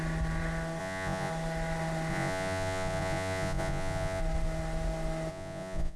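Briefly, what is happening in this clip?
Radio-controlled model airplane engine running steadily.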